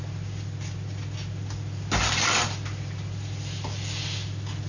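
Jammy Dodger biscuits and their plastic packet being handled, with one brief rustle about two seconds in, over a steady low hum.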